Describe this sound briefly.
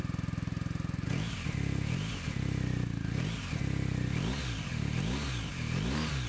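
BMW R 1250 RS's 1254 cc boxer twin, just started, idling through its original silencer and given repeated short throttle blips.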